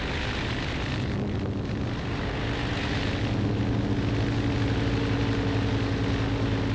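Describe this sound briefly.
A Stinson 108 light aircraft in cruising flight: the steady drone of its propeller and piston engine, with wind rushing past.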